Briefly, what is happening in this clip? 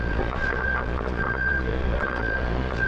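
Steady low machine hum with a constant high-pitched whine behind it, and a scattering of small clicks and taps as hands work a side marker light into the body panel.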